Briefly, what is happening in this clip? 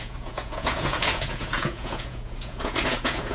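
Plastic bag of cheese tortellini crinkling as it is shaken and tipped, the pasta tumbling into an aluminium foil pan in a rapid, irregular run of small clicks and rustles.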